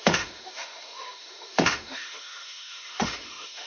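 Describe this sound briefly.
Long wooden pestle pounding rice into flour in a mortar sunk in the floor.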